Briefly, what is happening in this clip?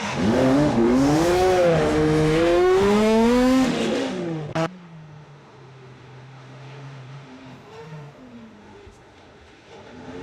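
Historic rally cars at full throttle through a stage, engines revving up and down in pitch through the gears as they pass.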